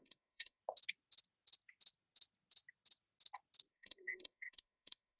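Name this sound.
insect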